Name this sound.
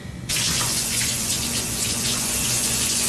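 water tap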